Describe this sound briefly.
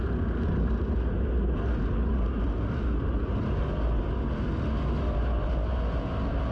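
A USAC 410 non-wing sprint car's 410-cubic-inch V8 running hard, heard from the cockpit. Its pitch wavers up and down through the laps.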